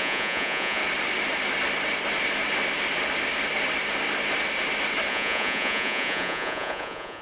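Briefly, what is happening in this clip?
Ninja Smart Screen Blender's food processor bowl running steadily on high, whirring as it emulsifies egg, mustard and slowly added oil into mayonnaise.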